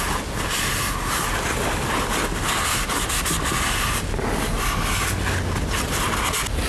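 Paper towel rubbed along a cardboard rocket body tube and fin roots, wiping off excess wet epoxy: soft, uneven rubbing strokes.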